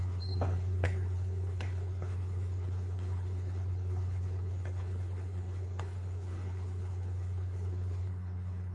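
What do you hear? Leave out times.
A steady low hum with scattered light clicks and knocks of a metal ladle and dishes.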